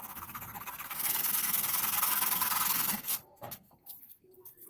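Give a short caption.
Hacksaw blade sawing through a wooden popsicle stick by hand in fast back-and-forth strokes.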